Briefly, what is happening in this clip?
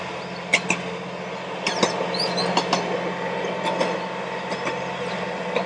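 Steady low engine hum of a single-car diesel railcar passing at a distance, with small birds chirping in short, scattered calls.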